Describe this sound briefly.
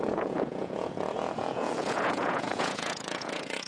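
Quad bike engine running as it rides across sand dunes.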